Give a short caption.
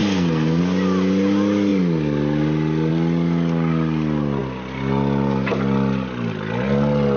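Car engine running at low revs under throttle as the car is driven up loading ramps onto a transporter.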